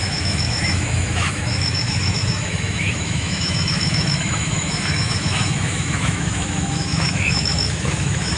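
Night insects chirping, in short trills of about six or seven quick pulses that repeat every second or so, over a steady low rumble.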